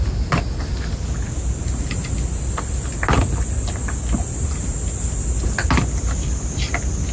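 Cat eating dry kibble from a shallow dish: faint irregular crunching and clicking as it chews. Three sharper clicks stand out, about half a second, three seconds and six seconds in.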